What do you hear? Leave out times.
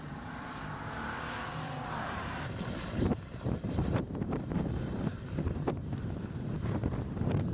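An emergency vehicle siren wailing, its pitch sliding slowly down, snapping back up.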